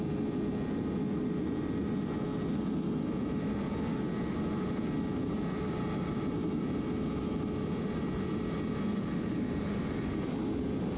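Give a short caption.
BMW S1000RR's inline-four engine pulling hard at full throttle.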